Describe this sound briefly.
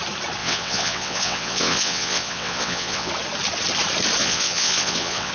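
Small forest creek trickling steadily under a thin, steady high-pitched tone.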